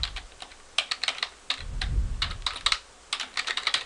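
Typing on a computer keyboard: a steady run of irregular keystrokes.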